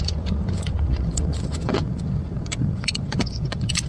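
Scattered small clicks and knocks as a solar electric-fence charger is handled and fitted onto a fence post, one sharper click about two seconds in and a few more around three seconds, over a faint low rumble.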